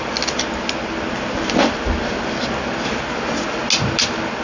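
Handling noise from a phone tripod being screwed together by hand: a soft knock just under two seconds in, then two sharp clicks close together near the end.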